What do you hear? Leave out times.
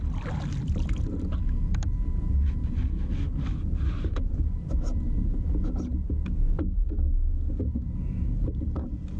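Wind buffeting the camera microphone in a steady low rumble, with scattered knocks and clatter of gear being handled on a plastic fishing kayak as a fish measuring board is put away and a rod is moved.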